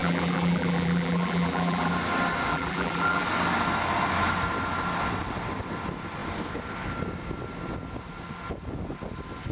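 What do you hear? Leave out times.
Class 158 diesel multiple unit pulling out and passing close by, its diesel engine giving a steady hum with rail and wheel noise.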